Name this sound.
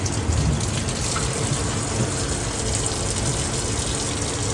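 water tap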